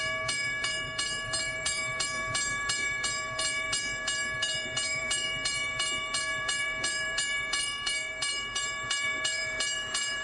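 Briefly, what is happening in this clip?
Wabco mechanical railway level-crossing bell ringing continuously: a fast, even stream of metallic strokes over a steady ringing tone, a sign the crossing is active.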